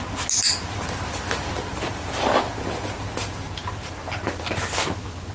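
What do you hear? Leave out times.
Dog nosing through a plastic laundry basket for hidden treats: scattered rustles, small knocks and chewing.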